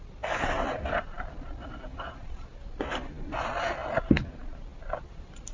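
A metal spoon scraping and scooping matcha-dusted shaved ice in a glass mug: grainy rasping strokes in a few separate bursts, with a sharp click a little over four seconds in.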